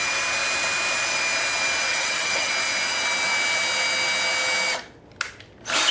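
Cordless drill boring a pilot hole into a thick black walnut slab. The motor whine rises as it spins up, runs steady for about five seconds and stops, then the drill runs again briefly near the end.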